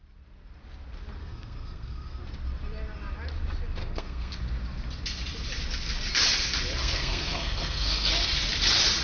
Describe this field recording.
winkelkarretjes, winkelend publiek, shopping people with shopping cadle